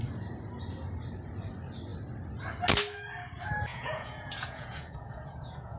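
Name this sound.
air rifle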